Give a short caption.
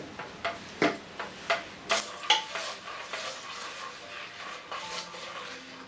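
Sesame seeds going into a cast-iron skillet of melted butter and honey.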